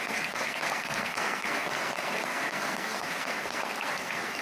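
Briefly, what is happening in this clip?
Audience applauding.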